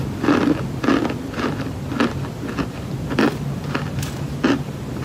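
Chunks of oven-baked cornstarch crunching and crumbling as fingers crush them, a dozen or so short, soft, irregular crunches.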